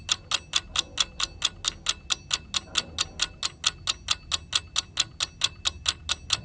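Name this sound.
ticking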